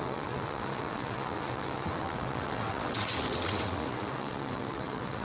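Steady rush of traffic noise from the highway bridge overhead. About three seconds in there is a brief splash as a released catfish is let go into the river.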